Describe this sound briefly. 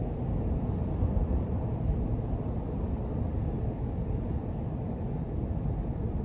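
Inside-cabin sound of a 2022 Chevrolet Tahoe RST cruising at highway speed: a steady low rumble of road and tyre noise with the 5.3-litre V8 running under it. Little wind noise.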